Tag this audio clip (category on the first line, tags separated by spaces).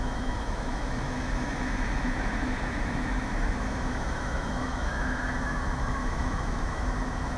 Soundscapes > Nature
alice-holt-forest data-to-sound field-recording modified-soundscape natural-soundscape nature phenological-recording raspberry-pi sound-installation soundscape weather-data